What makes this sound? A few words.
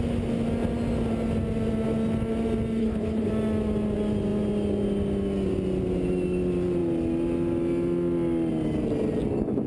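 snowmobile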